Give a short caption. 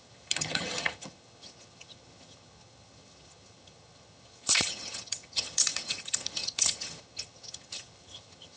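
Glossy slime being stretched, squeezed and pulled out of a plastic cup by hand, making sticky crackling and popping in bursts.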